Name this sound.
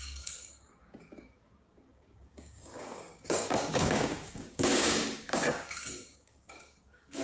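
floor planks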